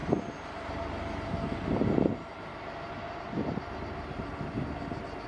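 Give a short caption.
FS D445 diesel locomotive running under power as it hauls a regional train away along the track.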